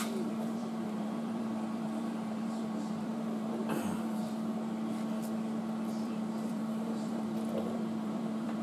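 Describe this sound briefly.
A steady hum runs throughout.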